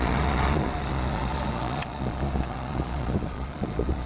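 GWR Class 158 diesel multiple unit pulling away past the platform. Its underfloor diesel engines hum loudly under power, easing back about a second in, then come a run of clacks and knocks from the wheels on the track as the rear car goes by.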